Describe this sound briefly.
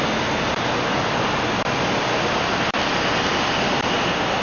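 Steady city ambience at night: an even, unbroken wash of distant traffic noise heard from high above the streets.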